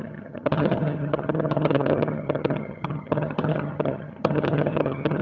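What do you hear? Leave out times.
Fireworks display: a dense, continuous run of crackling pops and bangs from bursting shells.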